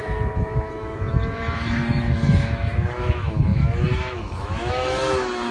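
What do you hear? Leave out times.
Two-stroke gas engine of a radio-controlled aerobatic model airplane flying at a distance.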